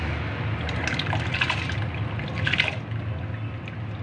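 Raw rice being poured from a bowl into a pot of bubbling jaggery syrup and chana dal. The syrup bubbles and splashes steadily, with louder rushes of grains and liquid about one and a half seconds in and again near three seconds.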